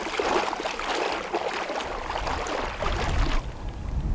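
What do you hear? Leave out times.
Wind buffeting the microphone and sloshing shallow water on a beach, with a few small knocks.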